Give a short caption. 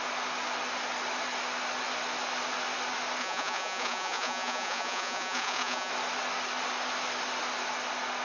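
Electric heat gun running steadily: an even rush of blown air with a constant low motor hum.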